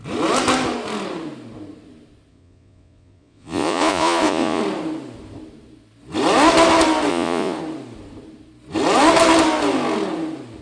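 Lamborghini Gallardo LP560-4's V10 engine, fitted with a Fi Exhaust valved cat-back system with X-pipe, revved four times from idle. Each blip rises sharply, falls back over about two seconds and settles to idle between revs.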